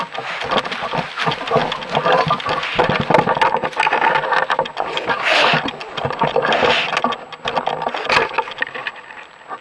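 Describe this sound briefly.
Scraping, rustling and crackling right against the trail camera, full of sharp clicks, in uneven surges with short lulls, while the camera is being jostled.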